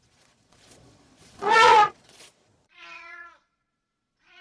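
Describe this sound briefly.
An animal calling: three loud calls that rise and fall in pitch.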